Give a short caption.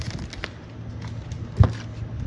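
Trading cards in rigid clear plastic holders being handled and shuffled.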